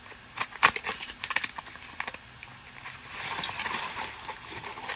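Hands handling a plastic deodorant stick and its box, with scattered light clicks and taps. A soft rubbing or scraping runs through the last couple of seconds.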